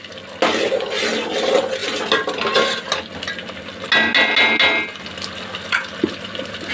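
A steel ladle stirs and scrapes thick tomato puree frying in a steel pot, with knocks against the pot; the puree is being roasted until the oil separates. A little past halfway the metal gives a ringing clang.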